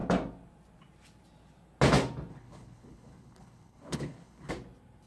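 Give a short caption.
Heavy metal transmission parts, the C4 pump and drum assembly, clunking against a steel workbench as they are lifted, turned and set down: several separate knocks.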